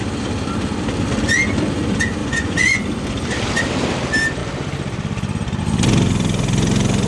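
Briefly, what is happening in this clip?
The small engine of a homemade go-kart-based boat cart runs steadily as it is driven off toward the water.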